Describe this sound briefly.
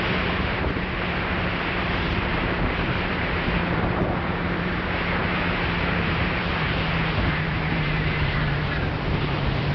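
Motorcycle engine running at steady cruising speed on a country road, largely buried under loud wind rushing over the camera microphone. The engine note rises slowly.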